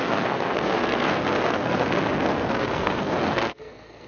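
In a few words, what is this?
motorcycle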